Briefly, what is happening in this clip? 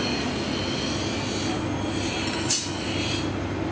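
Motor-driven grinding wheels grinding carbon-steel kukri blades: a continuous, loud abrasive grinding over a steady motor hum. The sound changes character a few times.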